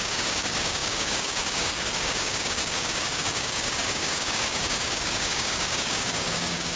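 White noise from a sound machine's white-noise setting: a steady, even hiss, strongest in the treble, that cuts off suddenly about six and a half seconds in. A brief faint low hum follows it.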